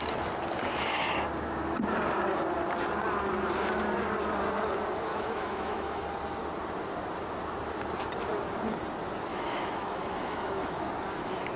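Honeybees buzzing faintly around an open hive, over a steady, high, pulsing chirp of crickets. A single sharp click about one and a half seconds in.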